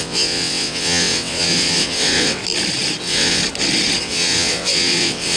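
Bow drill for a friction fire: the wooden spindle grinding in its hearth board as the bow is sawn back and forth, one rasping stroke about every half second, with a sharp squeak or click now and then.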